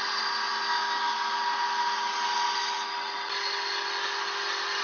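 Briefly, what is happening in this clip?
Band saw running and cutting curves through a thick block of wood.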